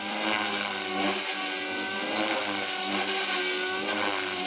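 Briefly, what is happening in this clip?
Devil 420 electric RC helicopter flying 3D aerobatics: the motor and rotor whine rises and falls in pitch as the load changes through the manoeuvres.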